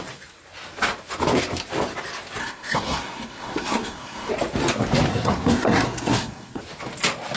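Scuffing, scraping and knocking of people squeezing and clambering through a narrow rock passage: clothing rubbing against rock and feet shuffling on stone, irregular throughout and busiest about two-thirds of the way through, where the loudest knock falls.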